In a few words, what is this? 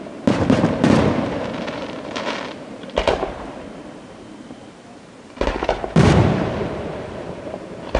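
fireworks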